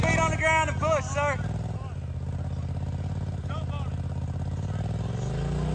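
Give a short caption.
Side-by-side UTV engine running and revving up and down in several slow swells while the machine sits stuck deep in mud, with voices over it.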